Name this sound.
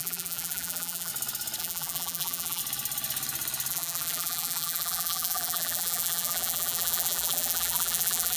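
steam engine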